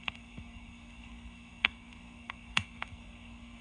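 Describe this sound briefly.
A chip bag handled in the hand, giving a few scattered light clicks and crackles.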